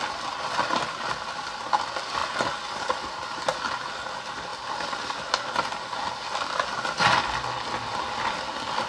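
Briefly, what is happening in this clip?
Toy ice cream maker being turned by hand: a steady, irregular crunching crackle from the half-frozen mix inside, which has gone crispy.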